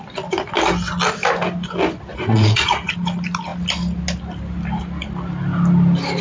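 Close-up mouth noises of a person eating instant noodles and macaroni: wet smacking, chewing and slurping clicks, busiest in the first half. A low steady hum carries on through the second half.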